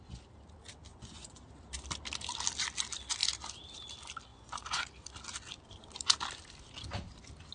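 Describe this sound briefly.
Water splashing and dripping as eggplants are rubbed clean by hand in a wooden bowl of water and lifted out.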